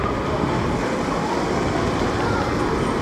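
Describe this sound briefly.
Heavy rain falling, a steady rush of noise.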